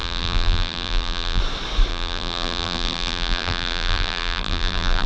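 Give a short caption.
Whitewater surf rushing and washing around and over a stand-up paddleboard, with a heavy low rumble of wind buffeting the microphone. A few sharp knocks or splashes stand out.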